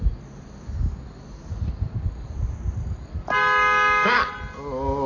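A single loud, steady horn blast about a second long, starting and stopping abruptly a little past halfway. Low rumbling thumps come before it.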